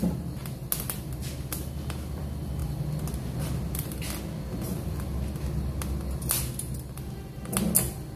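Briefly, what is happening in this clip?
Gas stove burner flame running with a low steady rumble, under scattered sharp clicks and crackles from green chillies roasting on a wire mesh grill over the flame and being turned by hand.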